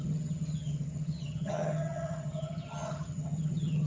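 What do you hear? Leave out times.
Outdoor ambience.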